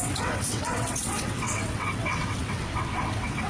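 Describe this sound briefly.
A dog making small sounds.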